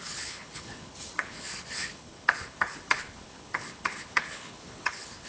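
Chalk writing on a chalkboard: scratchy strokes as lines are drawn, with a series of sharp taps and clicks of the chalk against the board.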